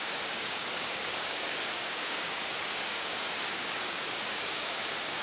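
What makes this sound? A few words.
waterfall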